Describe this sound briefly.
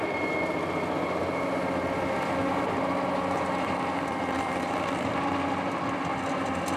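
Tractor engine running steadily under load while pulling a SoilKee Renovator through pasture.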